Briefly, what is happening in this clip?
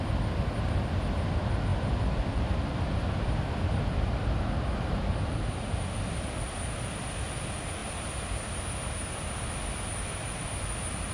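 Rushing mountain river and waterfall water: a steady, continuous roar of white water with a heavy low rumble, and a thin steady high tone above it.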